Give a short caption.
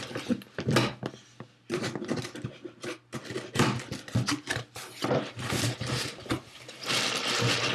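Cardboard shipping box being opened by hand: irregular knocks, scrapes and tearing of tape and cardboard.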